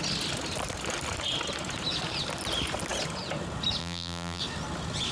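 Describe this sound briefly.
Birds chirping.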